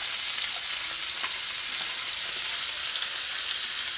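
Whole fish frying in oil in a pan: a steady, loud sizzle with a few faint pops.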